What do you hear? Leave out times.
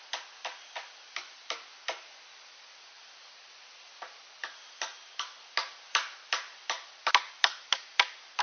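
Bamboo being worked with a hand tool in rhythmic strokes.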